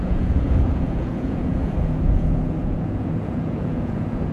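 Five Mercury 450 outboard engines on a Scout boat running at speed, a steady engine drone over the rush of the hull through the water, with wind buffeting the microphone.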